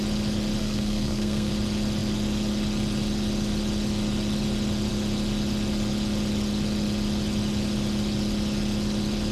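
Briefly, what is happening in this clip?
Titan T-51 Mustang's Suzuki V6 engine with short stack exhausts running at a steady power setting in flight. It makes a constant, unchanging drone throughout.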